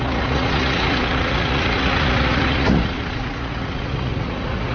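Fire truck engine idling steadily, with one sharp knock about three seconds in.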